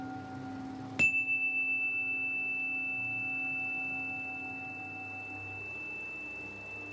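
A small Tibetan singing bowl held on the palm is struck once, about half a second in, and rings on in a high, pure, sustained tone that pulses at first. Under it the lower hum of a bowl struck earlier, with a slow wavering beat, fades away.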